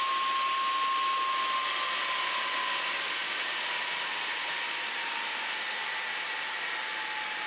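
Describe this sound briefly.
Pistorius MN-300 pneumatic double miter saw's 14-inch blades finish cutting a wood moulding.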